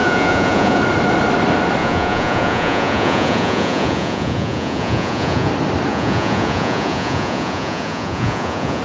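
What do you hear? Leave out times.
Ocean surf washing steadily, with wind.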